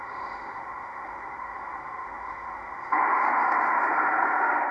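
Receiver white noise from a Kenwood TS-700SP VHF transceiver's speaker, a steady hiss that jumps suddenly much louder about three seconds in as the DX switching relay's cleaned contacts are worked. The louder hiss is the sign of the receiver getting its sensitivity back after oxidised relay contacts had cut it off.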